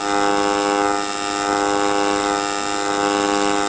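TIG welding arc on an aluminium fuel tank, a steady electric buzz that starts a moment in after a brief gap.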